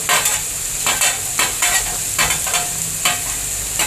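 Slotted metal spatula scraping and stirring in a metal pan, about two strokes a second, over a steady sizzle of onion, green chilli and freshly added grated carrot frying in oil.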